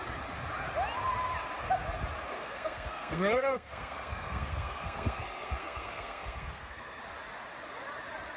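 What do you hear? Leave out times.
Waterfall pouring into a plunge pool: a steady rush of falling water.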